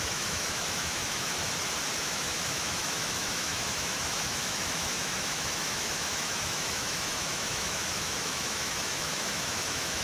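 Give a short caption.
Steady rushing of water pouring through a dam's spillway gates into the river below.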